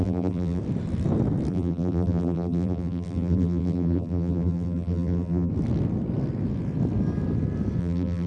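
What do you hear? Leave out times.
Radio-controlled model airplane's motor and propeller whining as it flies overhead.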